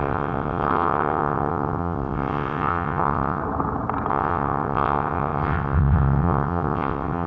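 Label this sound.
hockey puck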